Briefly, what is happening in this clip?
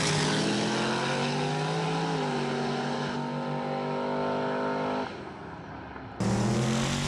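Street drag cars launching and accelerating hard. Their V8 engines climb in pitch.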